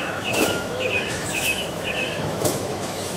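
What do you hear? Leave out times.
Daytime town-square ambience soundscape laid over the picture: small birds chirping in short repeated phrases over a steady background hum, with a few sharp knocks scattered through it.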